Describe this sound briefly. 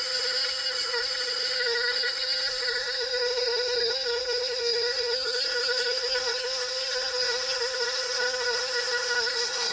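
CNC spindle milling 5 mm aluminium sheet: a steady high-pitched whine at constant speed with the hiss of the cutter in the metal, unchanging throughout.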